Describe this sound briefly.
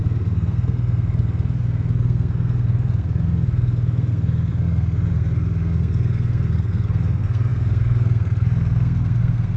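Honda CB450 DX's air-cooled parallel-twin engine idling steadily.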